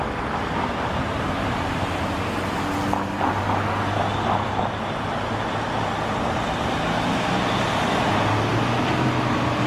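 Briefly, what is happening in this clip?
Tractor-trailer semi truck driving slowly through a roundabout among passing cars, its diesel engine note stepping up and down over steady road noise.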